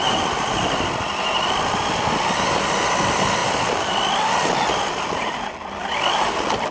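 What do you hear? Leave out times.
Electric RC car's motor and drivetrain whining up close from on board, the pitch rising and falling again and again as the car speeds up and slows down, over the rush of its tyres on the ground.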